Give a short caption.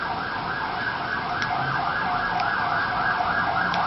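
A siren, faint: its pitch rises steadily.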